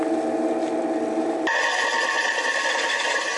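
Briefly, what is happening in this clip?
Drill press with a hole saw, first spinning freely with a steady hum.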